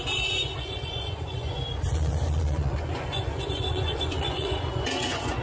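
Steady low rumble of street traffic, louder for about a second around two seconds in, with short rustling bursts as a steel bowl scoops chana from a jute sack near the start and again about five seconds in.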